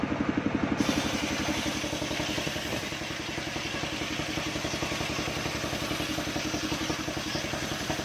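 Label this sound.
circular saw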